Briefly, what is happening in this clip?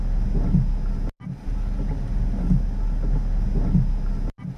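Rain on a car's roof and windows heard from inside the cabin: a dull, low patter of drops.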